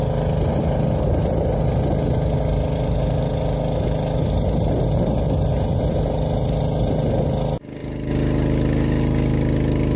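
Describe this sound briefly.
Engine of a portable water pump running steadily while it pumps flood water.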